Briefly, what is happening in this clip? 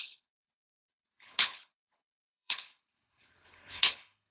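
Hammer blows on red-hot steel on an anvil as a chopper blade is forged.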